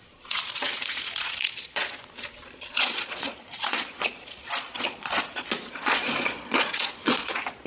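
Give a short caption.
Close-miked eating.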